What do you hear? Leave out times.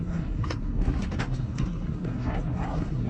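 Steady low hum of an idling boat motor, with faint distant voices and scattered light clicks and knocks on the boat.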